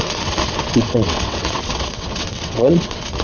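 Wire shopping cart being pushed across a hard store floor: a steady rolling rattle from its wheels and basket.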